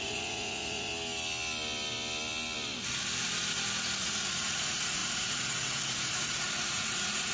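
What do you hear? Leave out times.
Gasparin CO2 model airplane engine running on a tether car chassis over a steady hiss. Its speed swings up and down several times as the throttle is adjusted.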